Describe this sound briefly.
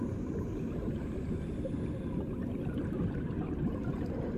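Muffled underwater sound of bathwater, as heard with the ears or microphone below the surface: a steady low rumble with fine crackling.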